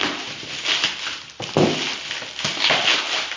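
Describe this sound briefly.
Plastic wrapping and packing tape on a small parcel crinkling and tearing as it is cut open and pulled off by hand, in a string of irregular rustles and short rips.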